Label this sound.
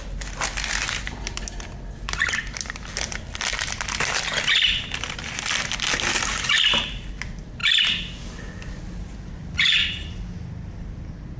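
budgerigar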